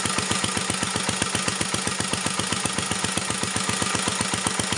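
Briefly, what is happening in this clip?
A 1949 Petter A1 single-cylinder air-cooled stationary engine starting.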